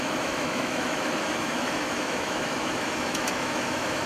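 Steady hiss and hum inside a Boeing 737 flight deck, with the engines and air conditioning running while the aircraft sits lined up on the runway before takeoff.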